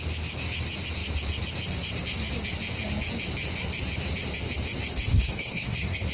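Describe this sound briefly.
Crickets chirping in a steady, rapid, even pulse, with a faint low hum underneath.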